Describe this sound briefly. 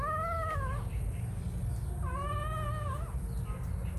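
A young animal's drawn-out whimpering cries, each rising and falling in pitch.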